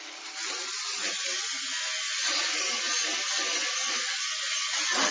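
Cordless angle grinder grinding through the rolled hem edge of a VW bus door skin, throwing sparks, to split the outer skin from the door's inner frame. It picks up again about half a second in after a brief lull, runs steadily, then winds down near the end.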